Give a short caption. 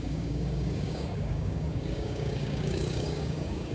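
Road traffic from the street.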